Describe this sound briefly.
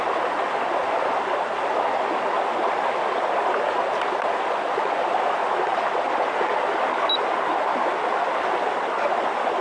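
Steady rushing background noise, even and unbroken.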